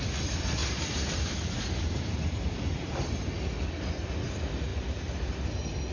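Steel iron-ore hopper wagons of the Mauritanian iron ore train rolling along the rails, a steady heavy rumble and rattle of wheels and couplings.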